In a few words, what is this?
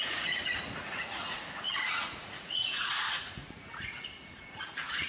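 macaw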